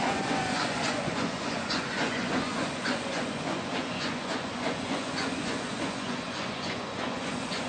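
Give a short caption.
Steam locomotive working a passenger train past, its exhaust beating and steam hissing.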